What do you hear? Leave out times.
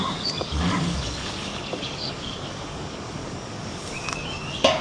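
A heavy metal cooking pot is set down on a stone hearth with a sharp knock and some clatter.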